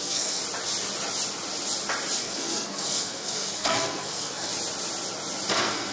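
Morel mushrooms sizzling in hot olive oil in a stainless steel pan as it is tossed over a gas burner, with a few knocks from the pan.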